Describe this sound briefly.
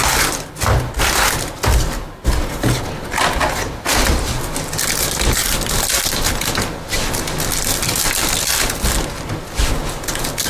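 Foil trading-card packs of Bowman University Chrome crinkling and rustling in irregular bursts as they are pulled from a hobby box and handled, with a pack wrapper being torn open.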